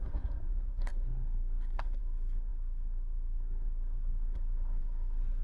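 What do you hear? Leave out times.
Ford Transit van's diesel engine started with the key, heard from inside the cab: a few clicks and key jingles.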